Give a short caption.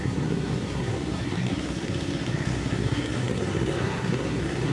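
An engine running steadily at idle, a constant low hum with a fast even pulse that does not change in speed.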